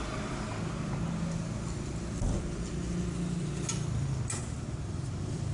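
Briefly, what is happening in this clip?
Outdoor traffic noise with a steady low rumble of vehicles.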